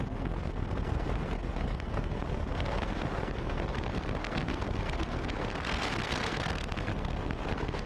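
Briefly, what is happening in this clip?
Harley-Davidson touring motorcycle cruising at steady speed: engine and road noise mixed with wind rushing over the microphone.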